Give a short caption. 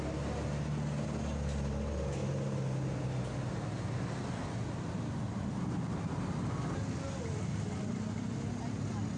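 Busy street ambience: road traffic engines running steadily, mixed with the chatter of passing people.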